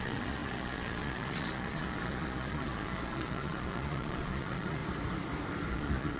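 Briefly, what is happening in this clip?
The diesel engine of a 2005 Isuzu FTR 900 tip truck idling steadily.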